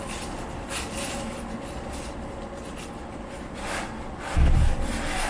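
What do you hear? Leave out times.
Tissue paper rustling and a cardboard box scuffing as a cat noses and paws into it. One dull, low thump stands out late on.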